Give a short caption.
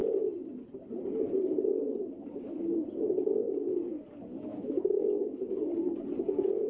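Domestic pigeons cooing over and over, a low warbling coo that barely pauses.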